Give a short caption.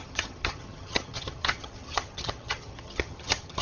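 A deck of tarot cards being shuffled by hand.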